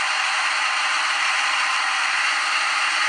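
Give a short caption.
Simulated CNC lathe machining sound from a lathe simulator program as it runs a G75 grooving cycle: a steady, even hiss with a few steady tones in it.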